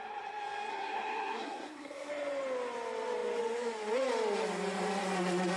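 Motor of a Norbert Kulmus HPR 135 radio-controlled racing boat running at speed on the water. Its pitch falls over the first few seconds, then climbs sharply near the end as the boat speeds up and the sound gets louder.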